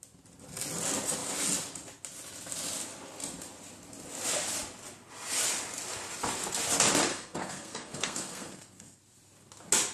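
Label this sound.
paper bag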